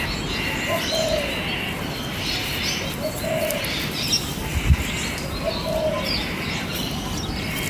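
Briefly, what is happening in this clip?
Wild birds calling.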